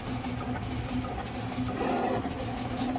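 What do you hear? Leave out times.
SAGA A3 Pro decal cutting plotter cutting a sticker sheet.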